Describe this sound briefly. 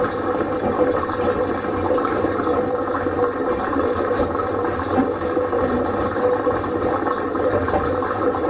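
LG Direct Drive front-loading washing machine running a quick-wash cycle: water swishing in the turning drum over a steady mid-pitched hum, with a few soft knocks.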